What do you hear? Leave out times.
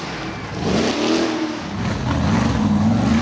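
A rock bouncer's 500-cubic-inch big-block Ford V8 revving hard again and again under full throttle while climbing, its pitch rising and falling with each burst of throttle.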